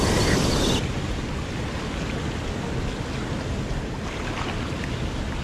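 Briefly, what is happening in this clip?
Surf breaking and washing around rocks, with wind buffeting the microphone.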